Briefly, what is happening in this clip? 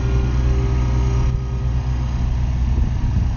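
Kubota BX25 subcompact tractor's three-cylinder diesel engine running steadily as the tractor backs and turns.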